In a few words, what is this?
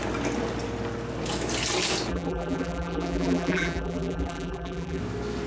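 pouring water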